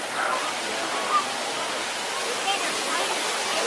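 Steady rush of running water, with faint, indistinct voices of people nearby.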